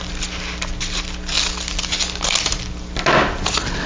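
Kraft paper crinkling in a few short, irregular rustles as it is handled.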